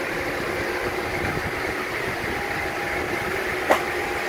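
Steady running noise of the cooling fan in a GS36B tetrode linear amplifier, with a faint steady tone through it. A single sharp click comes near the end.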